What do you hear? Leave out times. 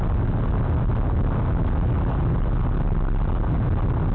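Loud, steady rush of wind buffeting through an open car window at highway speed, mixed with tyre and road noise.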